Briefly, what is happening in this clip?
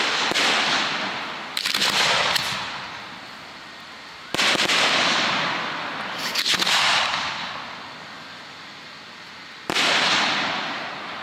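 Aerial fireworks shells going off one after another during a display.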